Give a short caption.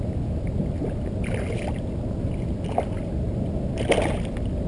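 Steady low wind noise on the microphone with water moving against a kayak's hull, broken by a few brief splashes and knocks.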